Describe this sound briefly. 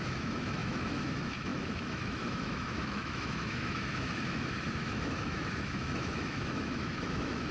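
Motorcycle being ridden on the road.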